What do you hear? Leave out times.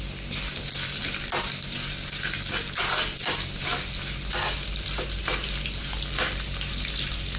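Urad dal, cumin seeds and curry leaves sizzling in hot ghee in a small pan as a tempering, with a metal spoon stirring and clicking against the pan again and again.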